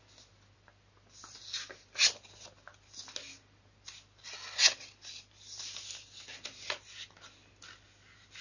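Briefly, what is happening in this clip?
A sheet of paper rustling and crinkling under the fingers as it is folded and creased, in short irregular rustles.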